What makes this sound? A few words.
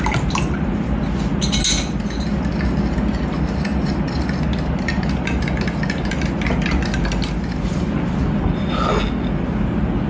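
pouring liquid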